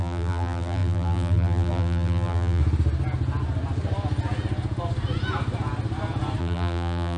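A small motorcycle engine running close by, a steady low putter that grows louder through the middle and eases toward the end, with crowd voices over it.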